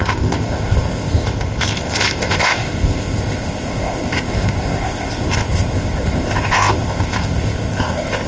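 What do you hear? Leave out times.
Light clicks and knocks from handling things while cooking corn.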